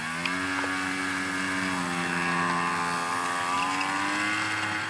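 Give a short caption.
Electric motor of a scratch-built Short Mussel model aircraft running with a loose bearing, which makes it sound like a four-stroke engine.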